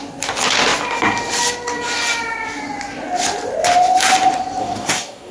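A faint wailing tone that glides slowly down in pitch, then rises and holds for about a second and a half before fading. Scattered soft knocks and rustles run through it, with a sharp click about half a second in.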